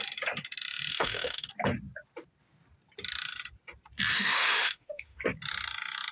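Fishing reel working against a hooked fish: gear noise and fine clicking, in uneven spells with brief gaps.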